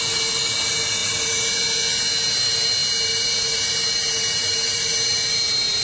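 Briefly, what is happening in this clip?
Su-30SM fighter's AL-31FP turbofan engines running with a steady high whine over a hiss.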